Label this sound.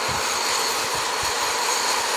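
coffee roaster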